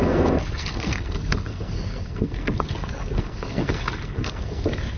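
Wind buffeting the microphone and water lapping against a kayak hull at sea, with a rush of wind in the first half second and scattered small knocks and ticks after it.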